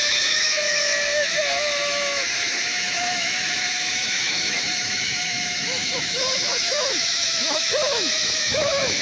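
Zipline trolley pulleys running along the cable: a steady whine that creeps up a little in pitch, with wind rushing over the microphone.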